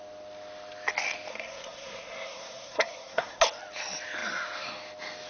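Breath blown in short airy puffs at a baby's face, with a few sharp clicks around the middle.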